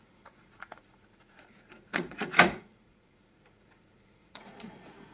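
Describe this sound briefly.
Mechanical clicks and clunks from a Technics RS-B965 cassette deck being operated.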